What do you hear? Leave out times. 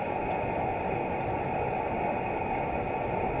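Steady, muffled underwater rumble picked up by a camera submerged in a swimming pool, with no change in level.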